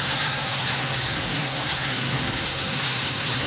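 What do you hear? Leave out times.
AMT commuter train of Bombardier bilevel coaches passing close by, wheels clattering over the rails.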